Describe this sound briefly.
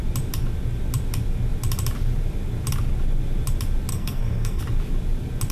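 Irregular, sharp clicks of a computer mouse, a dozen or so spread unevenly, over a steady low hum.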